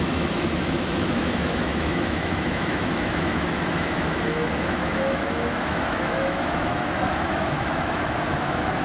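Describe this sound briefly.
Airport shuttle train (automated people mover) running, heard from inside the car: an even rumble and hiss with a steady low hum.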